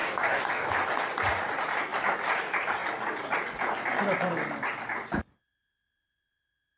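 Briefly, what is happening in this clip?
Audience applauding.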